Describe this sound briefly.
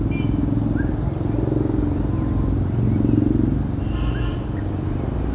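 Steady, high-pitched chorus of insects, crickets or similar, pulsing without a break over a low background rumble.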